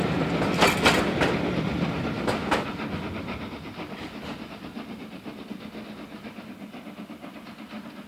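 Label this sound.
steam train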